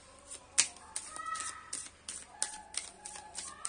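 Tarot cards being shuffled and handled: a run of light clicks and snaps, the sharpest just under a second in. Short held calls, like a bird's, sound a few times in the background.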